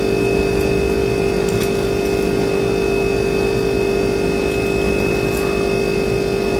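Steady hum: a low tone with a fainter, higher-pitched whine above it.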